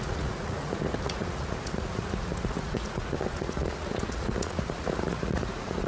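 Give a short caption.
Heavy rain falling steadily, with many sharp drops striking close by.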